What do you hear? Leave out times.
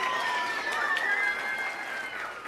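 Audience applause with high voices calling out in long, drawn-out cries over the clapping.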